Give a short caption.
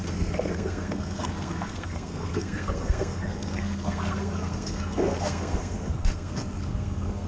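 Kayak paddle strokes splashing and dripping as the kayak moves over calm water.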